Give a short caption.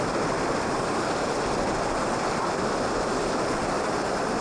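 Shallow stony river running over riffles: a steady rush of water.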